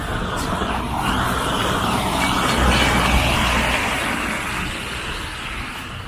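A car driving past on a wet road, its tyre noise swelling to a peak about two and a half seconds in and then fading away.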